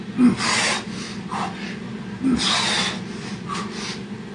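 A man breathing hard mid-set of burpees: two forceful exhales through the mouth and nose, about two seconds apart, each opening with a brief grunt.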